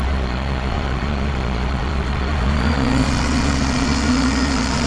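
Crane's engine and hydraulics running steadily during a lift, with the engine note dipping at first and then rising again about three seconds in as the boom is worked, a hiss coming in with it.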